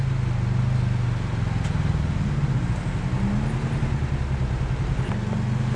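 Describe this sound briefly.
4x4's engine running at low revs, steady with small rises and falls in pitch, as the vehicle crawls along a narrow rocky trail.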